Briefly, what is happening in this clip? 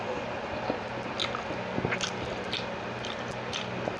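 A mouth chewing siomai (steamed pork dumplings).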